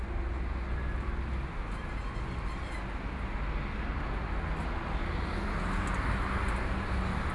Pudong South Road, Pudong New Area - walk
Noon time, in the Street, Footsteps, Traffic Sound, Rest time, Street crowd eating out, Binaural recording, Zoom H6+ Soundman OKM II